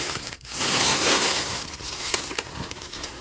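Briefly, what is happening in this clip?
Tissue paper crinkling and rustling as it is unwrapped by hand.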